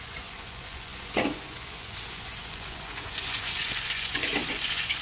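Onion-and-spice masala sizzling in a kadhai, with a steel ladle scraping the pan once about one and a half seconds in. A little past three seconds the sizzle grows louder and hissier as the cooked aloo-baingan mash goes into the hot oil, with a couple more ladle scrapes.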